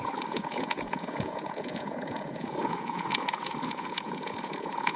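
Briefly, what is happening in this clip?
Underwater sound recorded on a camera: a steady watery hiss sprinkled with many sharp crackling clicks.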